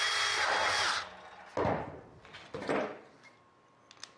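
DeWalt cordless drill running steadily with a high motor whine as it drills through an aluminium spar and rib, stopping about a second in. It is followed by two sharp knocks and a few light metallic clicks from tools being handled.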